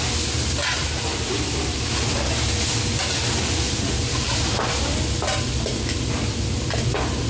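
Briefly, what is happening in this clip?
Shredded potatoes and vegetables stir-fried in a large wok: a metal spatula scraping and knocking against the wok at irregular intervals over a steady sizzle. A low steady rumble runs underneath.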